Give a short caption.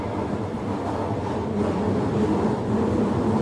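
Kita-Osaka Kyuko 9000 series electric train running, heard from inside the car: a steady rumble of wheels and running gear that grows gradually louder.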